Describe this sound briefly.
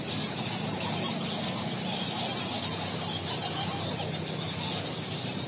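A roosting bat colony squeaking and chittering constantly, a dense, high-pitched chatter of many overlapping calls.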